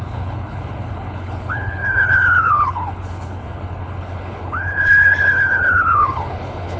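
A person whistling an imitation of an eastern screech owl's descending whinny, twice. Each call holds a high note, then slides down with a quavering wobble.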